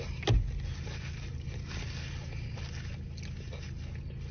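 A single sharp knock about half a second in, then a low steady hum inside a car with faint rustling and chewing as a sandwich is eaten from its paper wrapper.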